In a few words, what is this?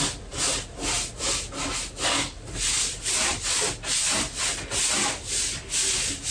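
paint sponge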